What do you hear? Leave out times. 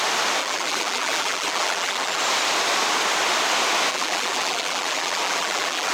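Fast mountain stream rushing steadily, a continuous even sound of running water.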